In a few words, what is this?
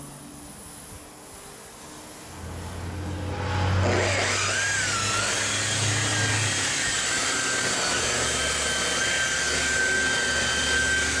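rotary polisher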